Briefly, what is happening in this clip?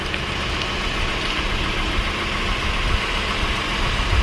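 Ford Police Interceptor Utility's engine idling steadily.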